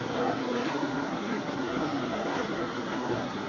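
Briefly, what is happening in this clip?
Drill press motor running steadily while a small bit drills holes through plywood, with a few faint ticks.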